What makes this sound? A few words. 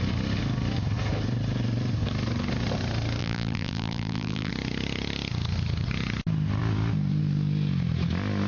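ATV engine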